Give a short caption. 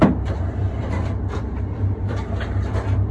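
A steady low mechanical hum.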